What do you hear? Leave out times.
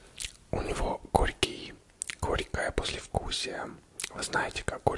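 Close-miked ASMR whispering, thick with wet mouth clicks and lip smacks after a sip of beer.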